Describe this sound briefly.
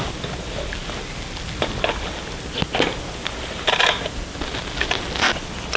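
Handling noise from a carbon-fiber Jaco robotic arm being fitted onto its mounting post: a few sharp clicks and knocks with short scraping rustles in between.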